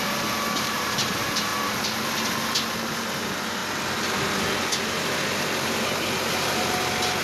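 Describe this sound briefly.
Tractor engine running steadily while it pulls and powers a PTO-driven Impagri pumpkin seed harvester, with scattered knocks and clatter from the machine now and then.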